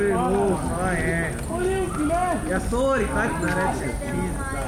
Mestni park, Maribor, Slovenia - corners for one minute
one minute for this corner: Mestni park